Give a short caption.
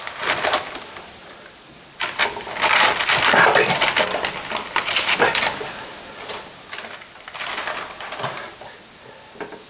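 Parchment paper in a frying pan rustling and crinkling in irregular spells as it is handled, with a few sharp clicks.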